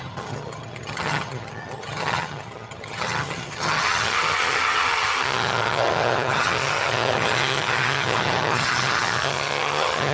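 Mega truck's engine revving hard on a dirt obstacle course, its pitch rising and falling again and again as the throttle is worked. It turns loud about three and a half seconds in, and the swings come quicker near the end.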